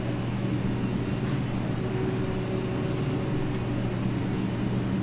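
A steady, low mechanical hum with a droning tone under a faint rushing noise, from a running machine, with a few faint clicks.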